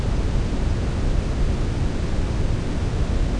Rain - Rpg
A background retro rain loop, created in Milkytracker from
white and brown sound waves.
If you use the resampler of your audio editing software,
you can create different effects with this sample.
Sounds like: "rain from indoors", "heavy rain", "light rain" etc...
This sound, as well as everything else I have uploaded here,
is completely free for anyone to use.
You may use this in ANY project, whether it be
commercial, or not.
although that would be appreciated.
You may use any of my sounds however you please.
I hope they are useful.